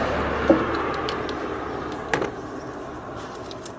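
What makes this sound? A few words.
hose clamp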